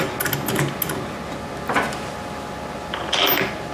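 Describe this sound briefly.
Light, irregular metallic clicks and taps of a motorcycle brake caliper and its steel mounting bolts being handled and started in by hand.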